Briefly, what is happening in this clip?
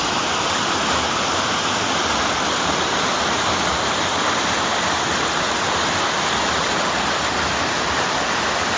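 Rushing water of a small waterfall cascading over rocks, a steady full hiss.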